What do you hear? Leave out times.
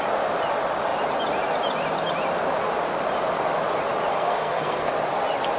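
Wild turkeys gobbling faintly at a distance over a steady, quiet outdoor hiss, with a few small high chirps in two brief clusters.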